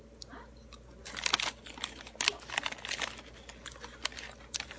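A foil snack bag crinkling as it is handled, mixed with crunching of a crisp snack. There is a dense flurry of sharp crackles through the middle.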